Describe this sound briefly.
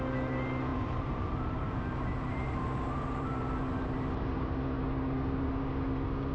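Steady driving sound of a vehicle on the road: a constant low engine hum with tyre and road noise. Oncoming traffic passes.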